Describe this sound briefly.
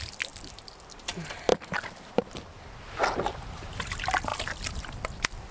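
Water splashing out of a rubber boot onto pavement as it is emptied, with sharp knocks and scuffs as the boot and its insole are handled and dropped.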